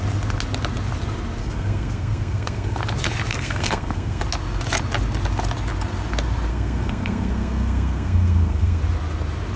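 Paper instruction sheet being unfolded and handled, giving scattered crinkles and rustles that are thickest in the middle. A steady low rumble runs underneath.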